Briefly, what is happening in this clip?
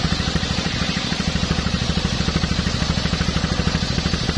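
Stationary diesel engine of a mobile sawmill running steadily under load, driving a circular saw blade through a coconut-palm log with a high cutting hiss.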